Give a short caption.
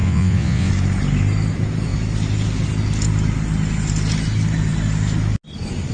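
Outdoor ambience: a steady low hum with faint, evenly repeating insect chirps.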